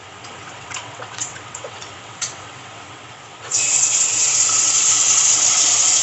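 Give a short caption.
A sharp click and a few light clicks.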